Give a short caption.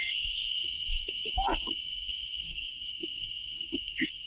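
Steady high-pitched drone of forest insects, in two unbroken pitches, with scattered soft thumps and taps of footsteps on a muddy dirt track.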